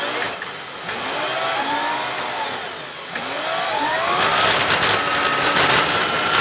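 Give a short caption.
City bus running, heard from inside: the drivetrain whine rises in pitch as the bus pulls away, holds, and falls as it slows, several times over, with a steady low engine note and rattles from the body.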